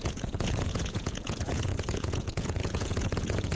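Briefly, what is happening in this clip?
Wind rushing over the microphone and knobby mountain-bike tyres rolling fast over a loose gravel dirt trail, with the bike knocking and rattling over bumps.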